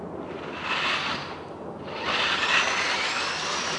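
Small tracked military robot's electric drive motors whirring under remote control. A short burst comes about a second in, then a longer run from about two seconds in, with a whine that slowly rises in pitch.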